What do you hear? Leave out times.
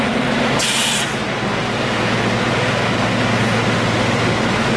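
Heavy truck's diesel engine running steadily with a deep, even hum.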